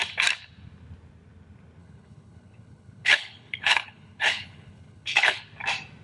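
Deer antlers being rattled together: seven sharp clacks in three short groups, two, then three, then two, imitating bucks sparring to draw in a rutting buck.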